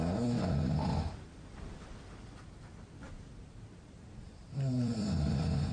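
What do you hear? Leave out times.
A man snoring.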